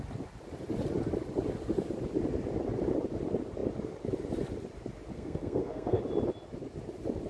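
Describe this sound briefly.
Wind buffeting the microphone on the deck of a moving ship, coming in gusts.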